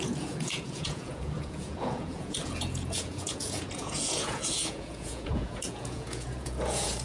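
Close-miked fingers squishing and mixing rice with curry on a plate, with scattered small clicks, then soft wet mouth sounds as a handful is eaten near the end.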